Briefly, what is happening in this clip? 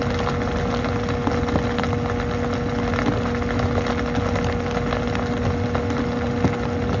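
Steady machine hum with a constant mid-pitched tone, over an even low background rumble.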